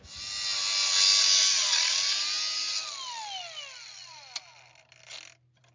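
Cordless angle grinder spinning up and worked against a metal engine housing, its whine dipping under load with a loud hiss of grinding. About two and a half seconds in it comes off the metal and winds down over two seconds or so, with a sharp click near the end.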